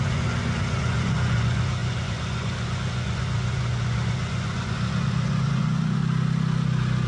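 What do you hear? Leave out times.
Turbocharged inline-four engine running on its first start after a new turbo oil feed line was fitted.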